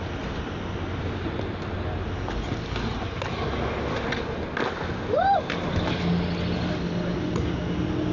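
Kick scooter wheels rolling on a concrete skate bowl, a steady grinding rumble, with a couple of sharp clacks of the scooter against the concrete about four and a half and seven seconds in.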